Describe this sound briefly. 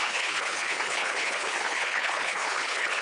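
Audience applauding steadily.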